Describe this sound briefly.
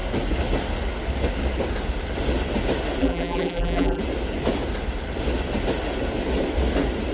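Toy trains rolling along plastic track: a steady running rumble with dense, rapid clicking of the wheels over the track.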